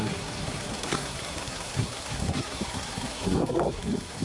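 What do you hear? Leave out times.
Subaru Legacy Touring Wagon's EJ20 flat-four boxer engine idling steadily with the bonnet open, with no revving.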